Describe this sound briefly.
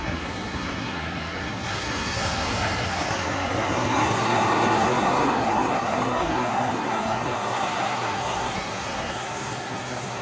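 The twin turboprop engines of an ATR 72-500 airliner running as it moves along the runway, a steady propeller drone with a thin turbine whine on top.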